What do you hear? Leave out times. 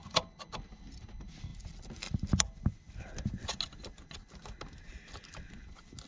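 Irregular clicks, scrapes and light knocks of a screwdriver and fingers working at the plastic electrical connector on a diesel's high-pressure fuel pump flow regulator.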